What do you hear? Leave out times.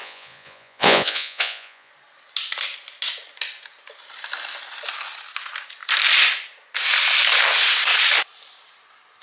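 Unboxing handling noise around a new 14-inch MacBook Pro: cardboard and paper rustling, a couple of knocks as the laptop is set down, and a long tearing rip as its paper protective wrap is pulled off.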